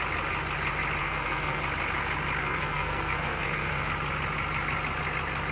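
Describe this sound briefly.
A 1986 Chevrolet K30 CUCV's 6.2-litre V8 diesel idling steadily.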